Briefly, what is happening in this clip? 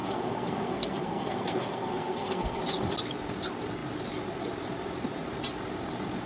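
Kitchen knife cutting and scraping the skin off a pineapple: faint, scattered clicks and scratches over a steady low hum.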